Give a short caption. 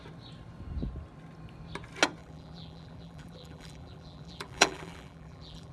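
A metal spoon clinking against ceramic dishes in short, sharp clinks.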